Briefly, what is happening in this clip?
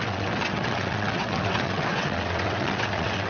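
Kubota DC-70G combine harvester's diesel engine running steadily under load as the tracked machine works through deep, soft paddy mud.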